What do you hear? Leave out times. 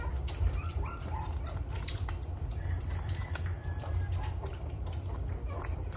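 Three-week-old American bully puppy whimpering and squeaking while it mouths raw meat from fingers, with small scattered licking clicks, over a steady low hum.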